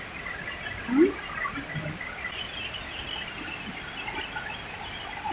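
Steady rushing roar of a large waterfall. About half a second in, a short rising squeal stands out as the loudest sound.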